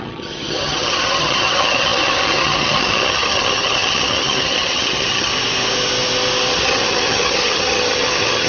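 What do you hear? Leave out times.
1995 Haas VF-3 CNC vertical mill cutting a metal soft-jaw block with an end mill: a steady cutting noise with a whine.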